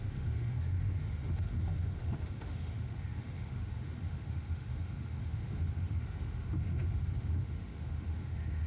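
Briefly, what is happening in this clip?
Steady low rumble of a car's engine and tyres heard from inside the cabin while driving slowly in city traffic.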